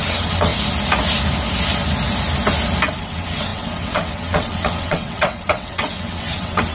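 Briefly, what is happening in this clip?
Wooden spatula stirring and scraping minced chicken and mixed vegetables in a nonstick wok as the oyster sauce, thickened with cornstarch, sizzles and cooks down. Scattered sharp knocks of the spatula against the pan.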